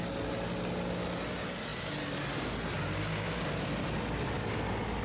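Boat engines running under a steady, loud rushing noise; a deeper engine note comes up about three seconds in.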